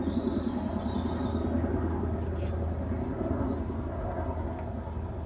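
Steady outdoor background rumble with no engine running, and one short sharp rustle or click about two seconds in.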